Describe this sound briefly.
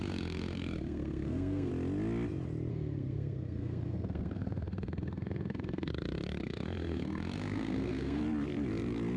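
Single-cylinder four-stroke sport ATV engine running on a trail ride, its pitch rising and falling continually as the throttle is worked.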